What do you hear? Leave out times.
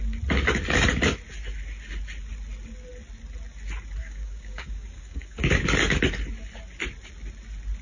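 A deck of oracle cards being shuffled and handled: light clicks and rustles throughout.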